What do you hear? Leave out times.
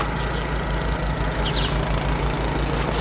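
Steady low engine rumble of distant vehicle traffic, with a few short high bird chirps scattered through it.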